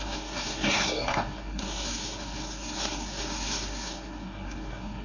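Unboxing handling noise: a few sharp clicks and knocks of the cardboard box and speaker about half a second in, then plastic wrapping crinkling for about two seconds.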